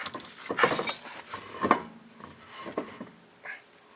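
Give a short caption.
Irregular metallic clinks and clunks as a car's alloy wheel is handled and hung back on the hub, mixed with rubbing and bumps from the camera being moved close against clothing.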